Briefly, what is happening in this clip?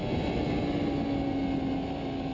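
BMW S1000RR inline-four race-bike engine at speed, heard onboard with wind rush.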